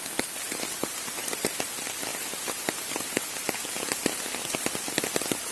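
Steady rain falling on trees and undergrowth: an even hiss with many separate drops tapping at irregular moments.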